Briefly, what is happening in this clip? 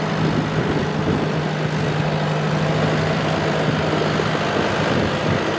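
John Deere 6140D tractor's four-cylinder turbocharged diesel engine running as the tractor drives slowly around.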